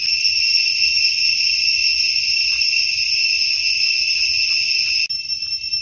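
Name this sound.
insects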